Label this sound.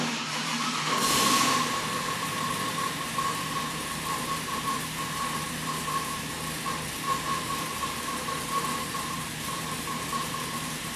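car engine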